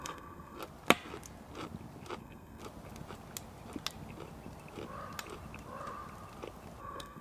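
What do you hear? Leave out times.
Close-up eating sounds: chewing mouthfuls of beef chow mein noodles, with scattered sharp clicks of a fork against the plate.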